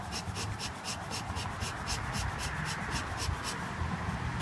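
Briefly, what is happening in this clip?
A beekeeper's bellows smoker being pumped to get its fuel smoking.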